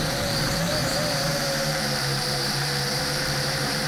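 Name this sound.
drone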